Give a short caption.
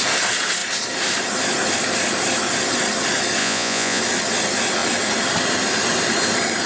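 Vacuum cleaner running steadily, its nozzle sucking dust out of the fins of a Pentium D CPU heatsink.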